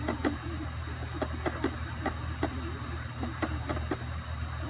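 Irregular light clicks, roughly three or four a second, over a steady low hum.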